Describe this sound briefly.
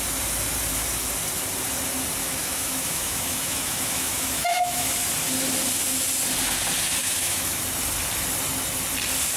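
Exmoor-built 0-4-2T 15-inch-gauge steam locomotive standing with steam hissing steadily.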